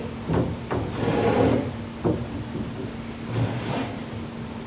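Light wooden knocks and a short rubbing scrape of wood on wood, about a second in, as a thin wooden batten is pressed down and shifted along the tops of timber deck beams.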